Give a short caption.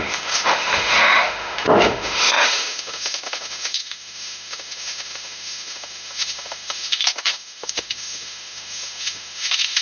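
Hand tools working timber: sandpaper rubbing on a softwood keel timber, with scattered clicks and knocks.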